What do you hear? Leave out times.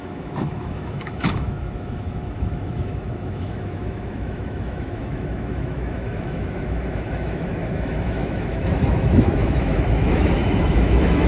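New York City Subway L train coming closer and running by.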